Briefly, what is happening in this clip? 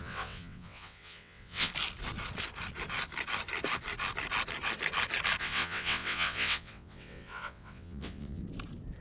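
A tree climber's rope and gear scraping and rubbing against pine bark during the ascent.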